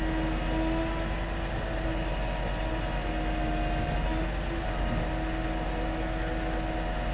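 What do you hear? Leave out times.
Scania timber truck's engine running with its hydraulic loader crane working, a steady whining hum that dips and rises in pitch now and then as the crane moves. Pine logs knock a few times as they are lifted.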